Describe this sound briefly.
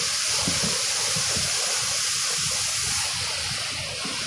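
Muddy floodwater rushing loudly down a river channel in a flash flood, a steady churning roar over a low, uneven rumble.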